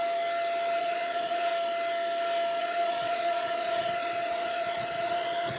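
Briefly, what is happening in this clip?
Small two-stroke engine of a handheld lawn tool running steadily at high throttle, a constant whine that holds one pitch over a rush of noise.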